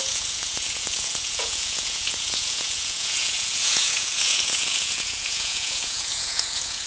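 Slices of fatty pork cheek and jowl sizzling on a hot grill pan, a steady hiss, with light clicks of metal tongs against the pan as the pieces are laid down and moved.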